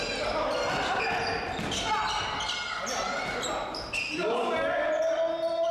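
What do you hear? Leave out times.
Basketball bouncing on the hardwood floor of a large gym during play, with players and bench calling and shouting throughout, the sounds echoing around the hall.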